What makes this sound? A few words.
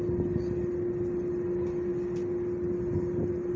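machine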